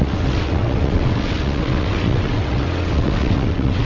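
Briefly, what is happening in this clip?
A motorboat under way: its engine running steadily under wind buffeting the microphone and water rushing and splashing along the hull.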